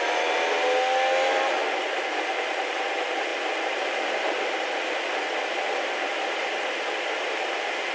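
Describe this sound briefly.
Sped-up running sound of a KiHa 201 series diesel railcar, heard from inside the car.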